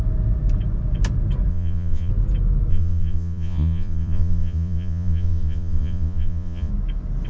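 Honda Brio's engine and road noise rumbling steadily inside the cabin while driving slowly, with the turn-signal indicator ticking about three times a second from about one and a half seconds in.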